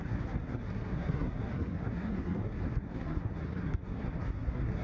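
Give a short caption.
Steady wind rush buffeting a camera microphone mounted on the side of a moving 1941 Chevy, mixed with its road and driving noise.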